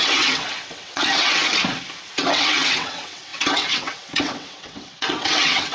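Beef and onion-spice masala sizzling in a metal pot as it is stirred with a metal spatula, a little water having just gone in on the hot oil. The sizzle comes in sharp surges roughly once a second with each turn of the spatula.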